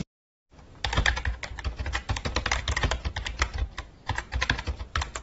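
A faint run of quick, irregular clicks and taps, several a second, starting about a second in and stopping just before the end.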